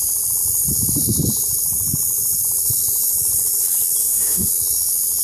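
Outdoor ambience: a steady high-pitched hiss with irregular low rumbles and bumps on the microphone.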